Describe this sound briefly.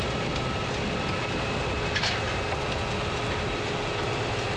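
Deutz Fahr 6175 TTV tractor's 6.1-litre turbocharged six-cylinder diesel running steadily under load as it pulls a disc chisel plow through the soil.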